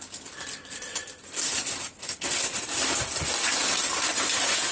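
Clear plastic bag crinkling and rustling as it is handled and opened. It is quiet at first and becomes a dense, continuous crackle about one and a half seconds in.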